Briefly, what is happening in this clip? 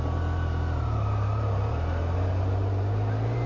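Side-by-side UTV engine running steadily while driving, its low drone wavering slightly in pitch with the throttle.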